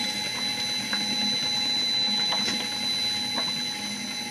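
Motor-driven stone-mortar kneading machine, a pestle grinding and mixing wet pastel pigment paste. It runs with a steady low hum and a few faint, irregular clicks. The machine is the kind the maker believes was built for making kamaboko fish paste.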